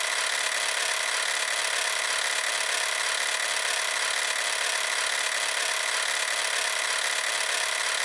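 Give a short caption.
Steady, unchanging machine-like whirring with a constant hiss that holds at one level throughout, with no separate calls or knocks standing out.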